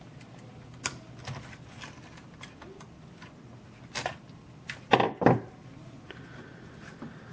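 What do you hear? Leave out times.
Irregular clicks and taps of a small screwdriver, gripped with pliers, working the tight inside screws of a camera body.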